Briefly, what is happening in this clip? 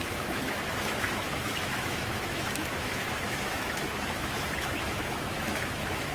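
A river flowing steadily over stones.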